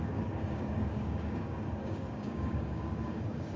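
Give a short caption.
Interior running noise of an Alstom Citadis Dualis tram-train at speed: a steady low rumble of wheels on rail and the car's running gear.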